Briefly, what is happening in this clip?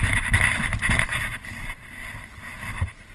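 Rustling and rumbling noise on a body-worn camera as its wearer walks along a city street, loudest in two stretches.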